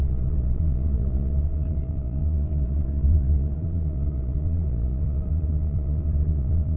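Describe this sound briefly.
Inside a moving taxi: a steady low rumble of road and engine noise.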